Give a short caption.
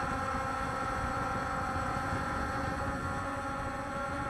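Quadcopter drones hovering, a Walkera Scout X4 and a DJI Phantom 3 Pro: a steady whine of motors and propellers with several held pitches.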